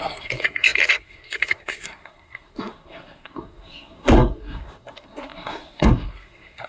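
Small clicks and rattles of parts being handled, with two heavy thumps, about four and six seconds in, the first the louder.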